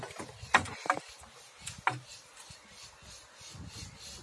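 Sharp knocks on the wooden hull of a small river boat, four of them in the first two seconds, over a low rumble.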